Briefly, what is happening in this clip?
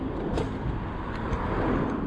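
Electric bicycle rolling along a wet street: steady rumble and hiss from the tyres on the wet road.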